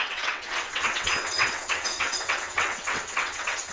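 Hand clapping in a quick, even rhythm, about five claps a second.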